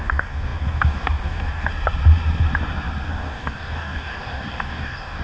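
Muffled underwater sound picked up by a submerged camera: a steady low rumble of moving water with a scattering of small, irregular clicks.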